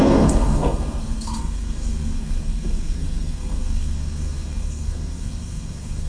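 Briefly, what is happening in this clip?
Vintage gateless JÄRNH elevator car travelling down its shaft with a steady low rumble and hum.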